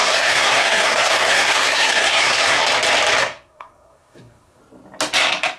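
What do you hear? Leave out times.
Dozens of marbles clattering down grooved wooden marble-run tracks and dropping into a plastic toy bus: a dense, continuous rattle of clicks.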